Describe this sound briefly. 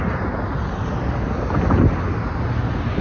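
Road traffic on a multi-lane street: cars passing.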